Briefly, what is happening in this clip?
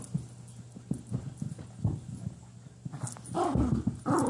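Small poodle growling in play.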